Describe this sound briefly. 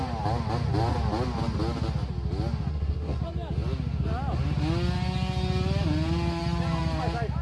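Several dirt bike engines idling and revving in mud, the pitch swinging up and down with the throttle.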